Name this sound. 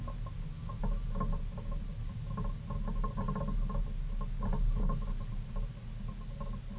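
car engine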